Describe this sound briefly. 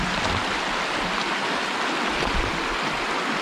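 A small mountain creek running over rocks: a steady rushing of water.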